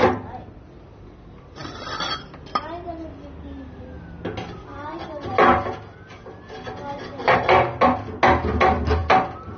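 Refractory firebricks being pushed into place inside a steel wood-fired oven's firebox, clanking against the steel with short ringing knocks and a brief scrape. There is one loud clank near the middle and a quick run of clanks near the end.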